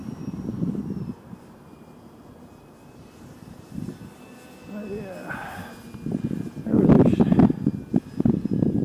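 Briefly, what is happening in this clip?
Electric motor and propeller of a Durafly Tundra RC plane whining faintly overhead.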